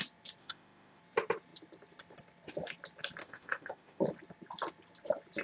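A person drinking water from a plastic bottle: a sharp click or crackle about half a second in, then a run of small gulps and swallows mixed with faint crinkles of the plastic bottle.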